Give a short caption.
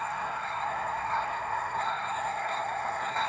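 HO-scale model diesel locomotives' TCS WowDiesel sound decoders playing a turbocharged EMD 645 prime mover through small sugar cube speakers: a steady running drone that slowly grows louder as the engines approach.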